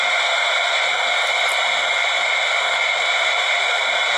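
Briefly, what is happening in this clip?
Fisher-Price toy walkie-talkie's speaker giving a steady hiss of radio static while it listens for transmissions.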